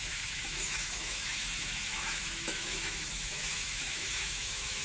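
Diced potatoes sizzling in hot mustard oil in a metal kadai, stirred with a perforated metal spoon that scrapes and clinks against the pan a couple of times.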